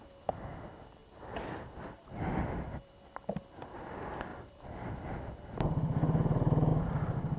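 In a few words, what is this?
go-kart engine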